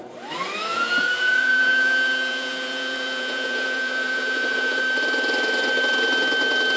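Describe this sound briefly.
Wet/dry shop vacuum switched on.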